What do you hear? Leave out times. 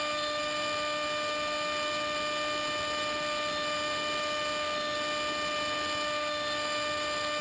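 The electric motor and propeller of a Multiplex EZ Star FPV plane, heard from on board, running with a steady whine during the climb.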